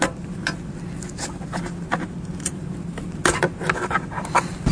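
Scattered light clicks and taps of a tool and hands working the plastic retaining clip of a diesel engine's timing belt top cover, with one sharper knock about three and a half seconds in.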